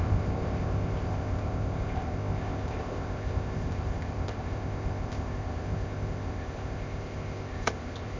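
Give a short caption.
Solaris Urbino 18 articulated city bus driving, heard from on board.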